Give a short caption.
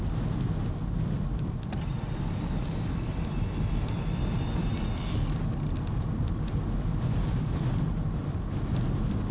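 Steady low rumble of wind buffeting the microphone, mixed with the hiss of tyres rolling on tarmac as the camera moves along the road.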